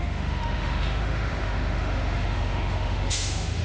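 Street traffic with a truck's engine running low and steady, then a short, sharp hiss near the end.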